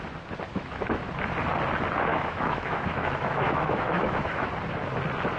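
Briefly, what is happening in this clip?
Horses' hooves galloping on dirt.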